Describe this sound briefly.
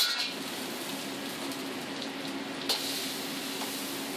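Restaurant wok range running: the steady rush of high-output gas burners under several woks with a constant low hum, broken by frequent sharp metallic clanks of a steel ladle striking and scraping the woks during stir-frying.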